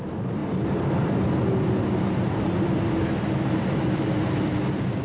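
Cabin noise aboard a Boeing 787 Dreamliner rolling along the runway after landing: a steady rush of engine and air noise with a faint low hum.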